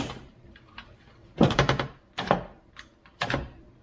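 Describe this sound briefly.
Irregular metal knocks and clunks from inside a 2012 Nissan Rogue's opened front door as the window glass and its rails are worked up and down by hand. A few of the knocks are loud and ring briefly.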